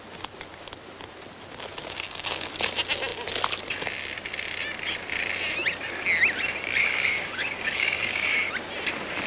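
A flock of cliff swallows calling: a busy chatter of short chirps and squeaky twitters that builds up about two seconds in and carries on thickly.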